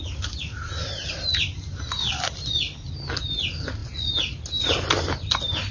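A bird chirping over and over: short, high notes that fall in pitch, about one and a half a second. Soft clicks of hand-eating and chewing come in between.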